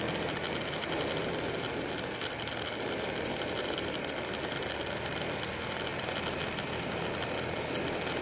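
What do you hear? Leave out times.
Buell 1125R's V-twin engine running at road speed under heavy wind and road noise.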